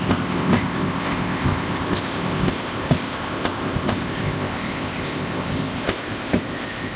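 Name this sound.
train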